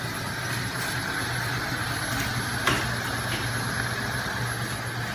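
Home-built magnet engine running, its flywheel and crank linkage spinning fast, driven by a small 12-volt electric motor. It makes a steady mechanical hum with a few faint clicks.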